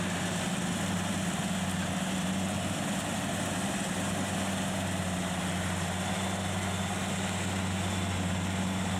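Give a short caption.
Kubota DC70 Plus rice combine harvester running and cutting rice: a steady diesel engine drone with the clatter of the header and threshing machinery, growing gradually louder.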